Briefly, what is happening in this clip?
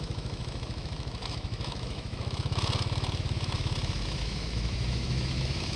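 Motorcycle engine running as it is ridden slowly, with wind noise on the microphone.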